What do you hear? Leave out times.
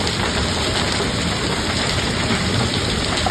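Heavy downpour of rain and hail in a severe thunderstorm, a steady hiss broken by scattered sharp ticks of hailstones striking the ground and pavement.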